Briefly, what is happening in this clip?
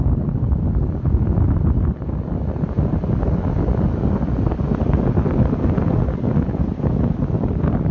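A Jaguar driving at speed: a steady low rumble of engine and road noise, overlaid with heavy wind buffeting on the microphone.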